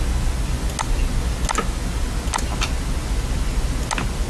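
Computer mouse clicking: about seven single, sharp clicks at irregular intervals, over a faint low hum.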